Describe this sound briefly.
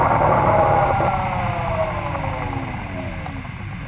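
Motor and propeller of a small low-flying aircraft, heard from on board.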